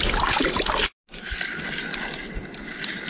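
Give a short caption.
A spinning reel being cranked, giving a quiet steady whir with faint rapid ticking.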